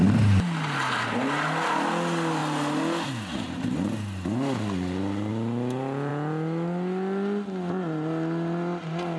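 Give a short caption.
Rally car engine revving hard on a tarmac stage, its pitch climbing and falling again and again through gear changes and lifts off the throttle.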